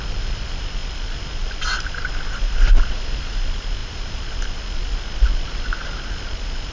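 Low wind rumble and water against the hull of a small aluminium fishing boat, with one sharp knock about three seconds in.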